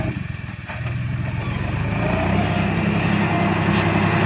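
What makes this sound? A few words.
tractor engine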